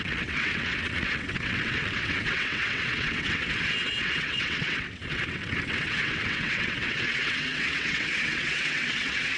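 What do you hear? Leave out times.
Wind rushing over the microphone of a motorcycle-mounted camera, with the motorcycle's engine faintly rising in pitch as it pulls away.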